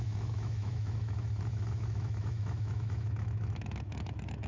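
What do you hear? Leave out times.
Street race car engine running hard at high revs.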